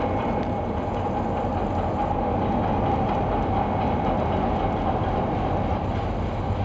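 CTA subway train approaching through an underground tunnel: a steady rumble of wheels on rail with a faint high tone running over it.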